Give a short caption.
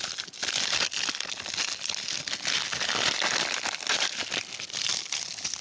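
Camouflage jacket fabric rubbing against the phone's microphone.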